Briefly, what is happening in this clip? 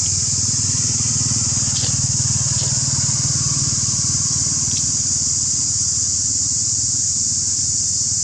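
Steady high-pitched drone of insects.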